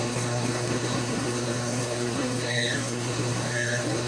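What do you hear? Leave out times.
Newborn Ragdoll kittens giving a few short, thin, high-pitched mews that rise and fall.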